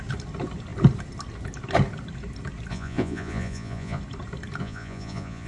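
Coffee maker brewing into a ceramic mug: a thin stream of coffee trickling in, with faint irregular drips and a few louder pops.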